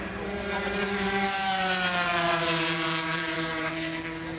Castle Donington, UK - British Motorcycle Grand Prix 2003 ... 125 ...
125cc motorcycle warm up ... Starkeys ... Donington Park ... warm up and associated noise ...